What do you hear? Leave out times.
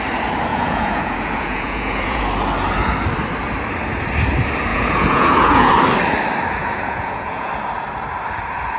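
Road traffic passing.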